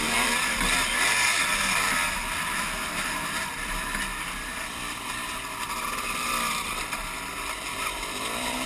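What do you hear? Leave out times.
Dirt bike engine running as it rides a rough desert trail, its pitch rising and falling with the throttle, with occasional sharp knocks from the bumps.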